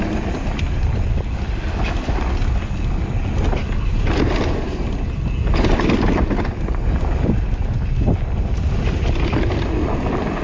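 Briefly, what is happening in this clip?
Wind buffeting the camera microphone as a Radon Deft electric mountain bike rolls down a leaf-covered dirt singletrack, with steady tyre noise and occasional knocks and rattles from the bike over bumps.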